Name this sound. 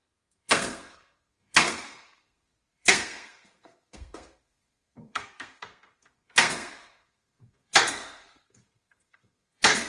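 staple gun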